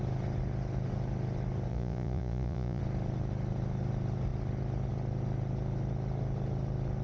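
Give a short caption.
Harley-Davidson Street Glide Special's V-twin running steadily at highway speed, with wind noise.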